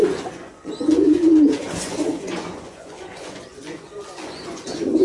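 Fantail pigeons cooing in a loft: low, bubbling coos in bouts, at the start, again about a second in, and again near the end, with a quieter stretch between.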